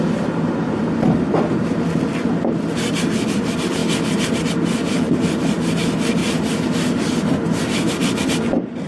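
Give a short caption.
Paper towel, and later a cloth, rubbing oil into a carved gum-wood bowl: a steady rubbing.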